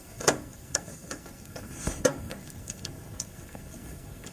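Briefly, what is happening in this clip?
Screwdriver and small metal hardware being worked on an inverter's sheet-metal casing: scattered light clicks and ticks.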